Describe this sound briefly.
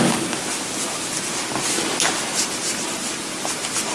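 Chinese ink brush stroking and dabbing on paper.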